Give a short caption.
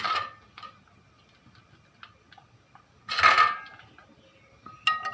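Metal kitchenware clanking.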